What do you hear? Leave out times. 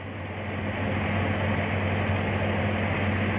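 Vintage sedan's engine running steadily.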